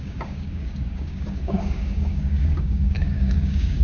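A few faint taps and scrapes of a hand working a spin-on oil filter on a Suzuki Carry kei truck, over a steady low rumble.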